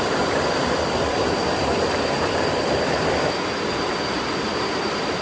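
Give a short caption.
Steady rush of water running over the rocks of a shallow stream.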